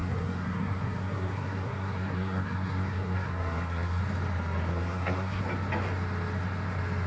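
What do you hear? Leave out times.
Amphibious pontoon excavator's diesel engine running steadily under hydraulic load, its tone stepping up and down as the long-reach boom and bucket are worked.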